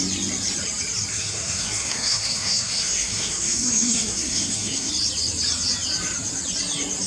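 A steady, high-pitched insect chorus, pulsing rapidly, with short falling chirps repeating over it.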